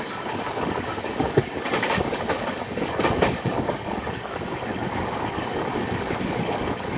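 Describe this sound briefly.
Express train passenger coach running at speed: a steady rushing rumble, with the wheels clacking irregularly over the rail joints.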